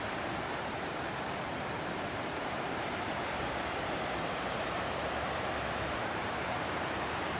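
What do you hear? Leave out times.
Ocean surf breaking on the shore, a steady wash of noise, with wind.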